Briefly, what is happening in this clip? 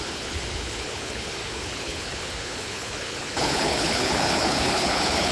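River water running over rocky cascades in a steady rush.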